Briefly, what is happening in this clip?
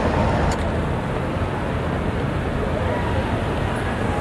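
City street traffic noise: cars running past with a steady road rumble, with indistinct voices of people on the sidewalk mixed in.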